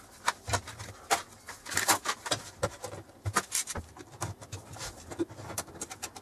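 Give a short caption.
Small objects being handled on a tabletop: scattered clicks and light knocks as a metal tin, a plastic lid and tools are picked up and set down.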